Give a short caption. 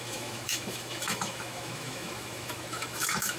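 Irregular sharp clicks and taps of a screwdriver working on the plastic housing of an electric power steering control module as it is taken apart.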